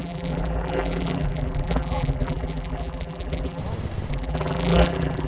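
Trials motorcycle engine running at low revs with a steady pulsing note as the bike is worked over rocks. Sharp knocks of the bike against rock come about a second in, again a second later, and loudest just before the end.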